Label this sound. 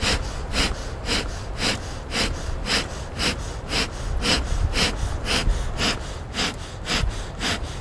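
bee smoker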